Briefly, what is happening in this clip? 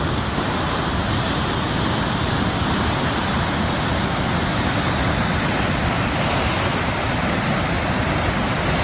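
Fast-flowing floodwater rushing as a steady noise.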